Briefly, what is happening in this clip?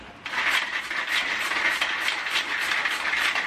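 Hand-pull mini food chopper chopping garlic, its cord pulled again and again so the blades spin with a fast whirring rattle.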